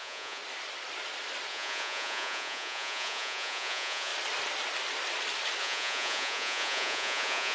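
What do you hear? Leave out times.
Strong wind rustling through tree foliage: a steady leafy hiss that slowly swells and eases.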